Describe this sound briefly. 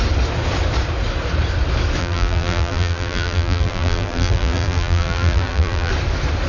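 Coal-loaded hopper wagons of a long freight train rolling past on a curve: a steady heavy rumble of steel wheels on rail, with faint high wheel squeal coming and going and a few sharp clacks.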